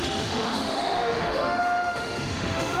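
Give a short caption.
Live sound of a basketball game in a large, echoing gym: a ball dribbled on the hardwood court, with short high sneaker squeaks and indistinct voices of players and spectators.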